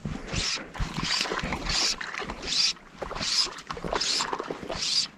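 Fly line being stripped in by hand through the rod guides in quick, even pulls. Each pull gives a short sharp hiss, about nine of them, one every three-quarters of a second or so.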